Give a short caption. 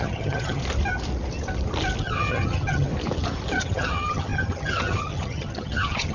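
Outdoor ambience.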